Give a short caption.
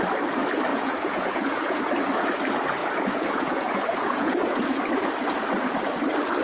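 River water rushing steadily, with a few brief sharper peaks on top.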